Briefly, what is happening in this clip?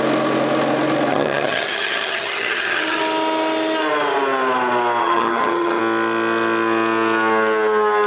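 A jigsaw cutting through a thick hardwood board.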